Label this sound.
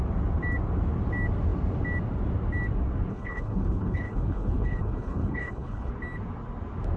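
car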